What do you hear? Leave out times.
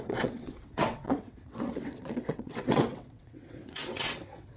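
Package-opening handling noises: scissors cutting through packing tape on a cardboard box.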